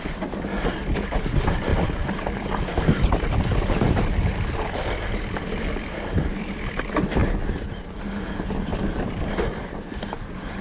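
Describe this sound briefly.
Electric mountain bike (Specialized Turbo Levo) riding a rough trail: steady rumbling of the tyres and many small rattles from the bike, with low buffeting noise.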